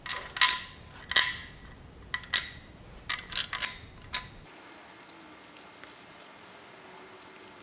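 A run of light metallic clinks and taps, some with a brief ring, as small metal parts are handled and fitted onto a car's ABS module; they fall in the first half and stop a little before the middle.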